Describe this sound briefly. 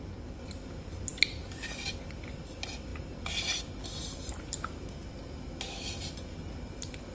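A spoon clicking and scraping against a bowl many times.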